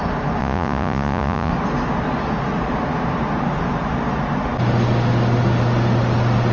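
Steady low background hiss, joined about four and a half seconds in by a steady low hum.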